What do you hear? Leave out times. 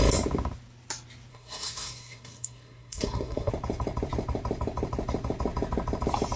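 Small airbrush compressor running with a rapid, even pulsing chug.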